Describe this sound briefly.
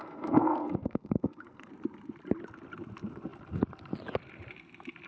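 Underwater sound through a submerged camera.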